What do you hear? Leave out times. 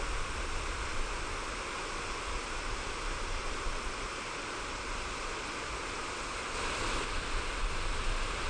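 Rushing water of a mountain river with waterfalls, a continuous loud hiss, over a fluctuating low rumble of wind on the microphone.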